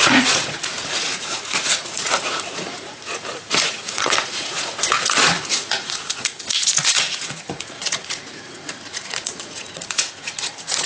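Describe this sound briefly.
Packaging being handled: paper and plastic wrapping crinkling and rustling, with irregular light taps and scrapes, as a tablet cover is freed from its insert.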